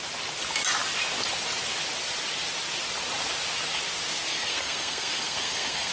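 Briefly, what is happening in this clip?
Chicken and pineapple curry in coconut milk simmering in a metal pan with a steady hiss, nearly cooked, while a metal ladle stirs it and clinks against the pan a few times.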